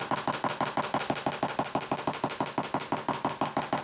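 Kneaded eraser rubbed quickly back and forth over grey card to lift pencil graphite: a rapid, even scrubbing of about eight strokes a second.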